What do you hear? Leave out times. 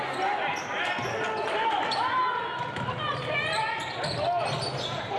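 Live game sound of an indoor basketball game on a hardwood gym floor. The ball is dribbled in repeated knocks, and players and spectators call out indistinctly, echoing in the hall.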